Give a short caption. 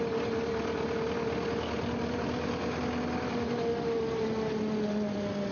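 Sonalika 745 tractor's three-cylinder diesel engine running while driving.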